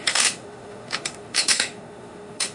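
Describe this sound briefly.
Sharp metallic clicks and clacks of a Beretta 92FS pistol's recoil spring and slide being fitted back onto the frame and worked by hand.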